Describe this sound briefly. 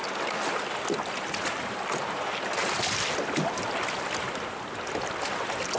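Choppy lake water lapping and slapping against a small boat's hull, with irregular sharp splashes over a steady rush of water and wind.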